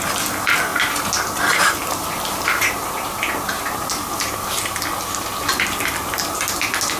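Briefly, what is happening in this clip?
Yorkshire terrier puppies eating dry kibble from a plastic bowl: faint, irregular small crunches and clicks.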